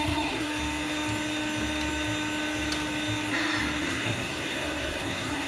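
Electric hand mixer running steadily, its beaters whirring in a stainless steel bowl as it beats melted butter with vanilla extract.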